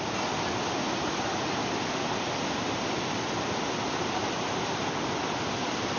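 Shallow rocky river rushing over rapids and small cascades: a steady, even rush of water.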